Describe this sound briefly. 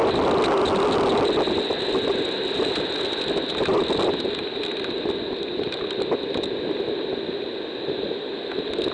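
Hurricane wind and heavy rain battering a trail camera: a loud, steady roar with many small ticks of raindrops, over a thin steady high whine.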